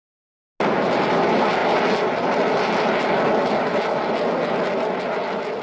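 Jet noise from an RSAF F-15SG fighter flying overhead: a dense, steady rush. It drops out to complete silence for about a second just after the start, then carries on and eases slightly toward the end.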